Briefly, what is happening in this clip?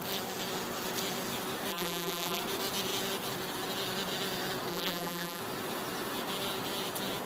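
A black bumblebee's wings buzzing as it flies among bottlebrush flowers, a faint steady hum.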